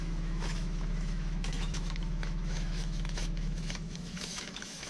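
Sheets of paper rustling and crinkling as they are handled, over a steady low hum that fades out about four seconds in.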